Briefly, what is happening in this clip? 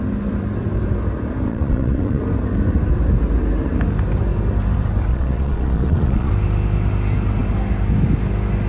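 An engine running steadily.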